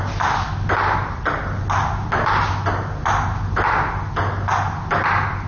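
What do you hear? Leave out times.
Table-tennis rally.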